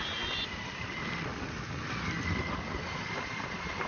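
Motor vehicle running along the road: steady engine and road noise, with a faint high whine.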